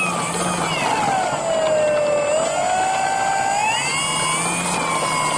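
NTM Propdrive 50/50 570KV brushless electric motor spinning an APC 11x5.5 propeller as the model plane taxis on the ground, a whine whose pitch sinks about half a second in and then climbs back in two steps as the throttle is eased off and opened again.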